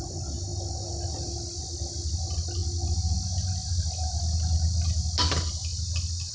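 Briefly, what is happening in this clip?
Kick scooter wheels rolling over rough asphalt, a low rumble that grows louder as the rider approaches.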